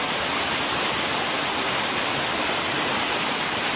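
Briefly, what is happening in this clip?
A waterfall of about 25 feet pouring over rock ledges: a steady, dense rush of falling water.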